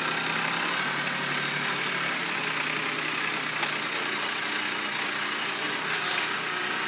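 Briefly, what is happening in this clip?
Kubota B2261 compact tractor's three-cylinder diesel engine running steadily while the front loader digs and pushes dirt.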